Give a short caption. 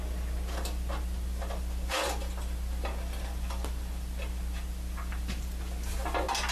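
Small metal clicks and knocks from hands working on a metal-cutting band saw.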